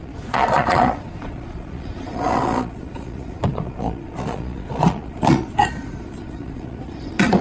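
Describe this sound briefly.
Small screws being taken out of a Bitmain APW7 power supply's sheet-metal case: scattered screwdriver clicks, scrapes and metal clinks as the screws are set down on the table and the lid is handled.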